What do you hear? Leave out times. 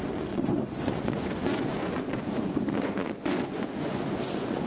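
Aerial fireworks display: shells bursting one after another in an unbroken run of bangs and crackle, with no pause.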